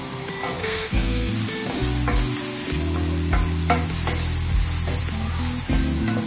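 Diced red onion and green chillies sizzling as they fry in a ceramic-coated wok. A wooden spatula scrapes and taps the pan in short strokes as they are stirred. The sizzle picks up about half a second in.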